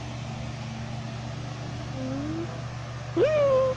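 A small animal's call, twice: a faint short rising call about two seconds in, then a louder one near the end that rises sharply and holds briefly before stopping.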